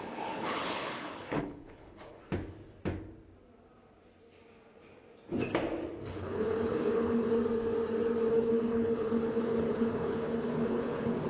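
Hydraulic elevator: a few clicks and knocks from the doors and controls, a louder knock about halfway through as the doors shut, then the hydraulic drive starts with a steady two-tone hum as the car travels.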